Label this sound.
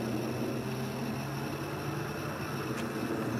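hum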